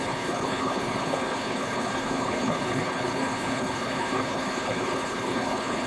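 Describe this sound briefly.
Steady fan hum and hiss with a faint constant whine, unchanging throughout.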